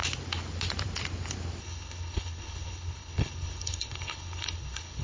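Sharp plastic clicks from handling and twisting the caps of small shiny plastic bottles: a quick cluster of clicks in the first second and a half, then a few more near the end.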